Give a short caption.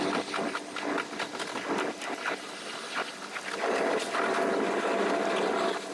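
Running noise of the Kuroshio limited express electric train: a steady hiss and rumble with a few faint steady tones and rapid irregular clicks throughout.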